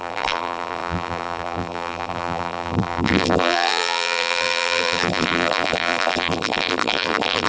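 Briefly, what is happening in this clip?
1957 Lister FR2 two-cylinder diesel engine cranked on its 12-volt electric starter.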